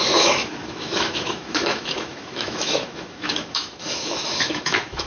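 Eating sounds: chewing and biting food, with many sharp clicks of cutlery against dishes and a louder rustling burst just after the start.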